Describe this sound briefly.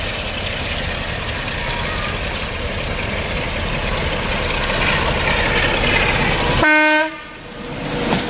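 Electroputere LDE 2100 (class 060-DA) diesel-electric locomotive with a Sulzer engine, hauling a freight train.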